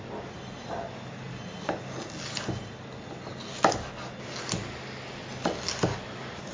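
Kitchen knife slicing bell peppers into strips on a wooden cutting board: about seven sharp knocks of the blade hitting the board, spaced roughly a second apart, the loudest about three and a half seconds in.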